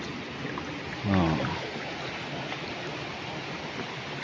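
Shallow rocky stream flowing, a steady rushing of water. About a second in, a short voiced sound from a person breaks in briefly.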